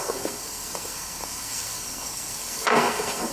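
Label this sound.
handling knocks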